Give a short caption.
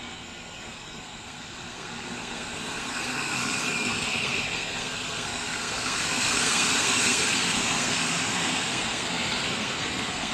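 A passenger train with an EP07 electric locomotive rolls slowly past while shunting, with steady wheel-on-rail rumble and running noise.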